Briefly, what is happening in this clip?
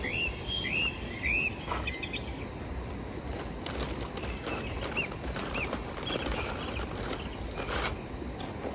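Open-air ambience.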